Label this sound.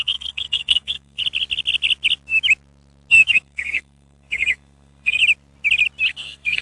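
bird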